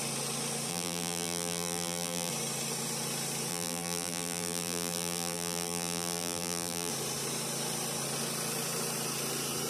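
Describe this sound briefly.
Woodland Mills HM122 bandsaw mill's 7 hp engine running at a steady pitch under load while the band blade cuts through sycamore, with a steady high hiss over the engine note.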